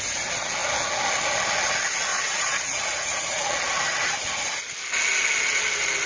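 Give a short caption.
Angle grinder with a thin cutting disc cutting through a steel beam: a loud, steady grinding hiss of disc on metal.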